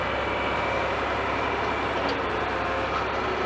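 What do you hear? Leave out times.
John Deere farm tractor's engine running steadily close by while its front loader, fitted with a bale spear, lifts a round hay bale onto a flatbed trailer.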